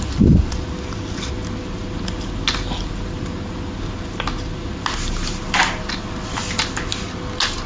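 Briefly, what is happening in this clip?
A plastic playing card slid under a laptop's plastic screen bezel to pry it off: scattered light clicks and short scrapes as the bezel's edge and clips work loose.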